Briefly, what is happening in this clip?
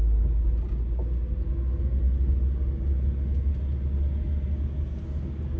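A car's engine and tyre noise heard from inside the cabin while driving slowly along a street: a steady low rumble.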